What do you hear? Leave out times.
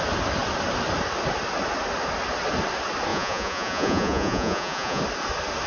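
Wind buffeting the microphone in irregular gusts, over a steady rush of ocean surf.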